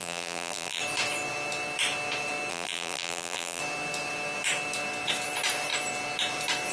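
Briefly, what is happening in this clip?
Kitchen knife chopping down through a rolled, layered dough log onto a hard countertop.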